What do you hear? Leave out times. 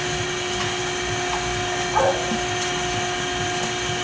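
Steady electrical hum over a low background hiss.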